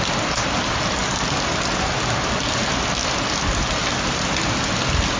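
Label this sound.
rain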